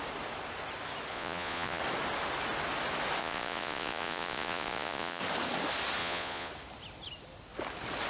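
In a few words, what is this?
sea waves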